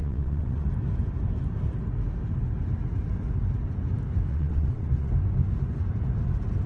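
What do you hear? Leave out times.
Steady low rumble of a car driving along a road, tyre and engine noise heard from inside the car, unchanging throughout.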